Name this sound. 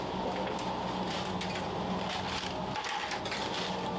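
machine hum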